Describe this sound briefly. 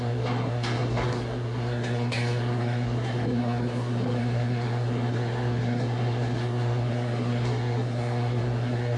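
Steady hum of a window air conditioner running.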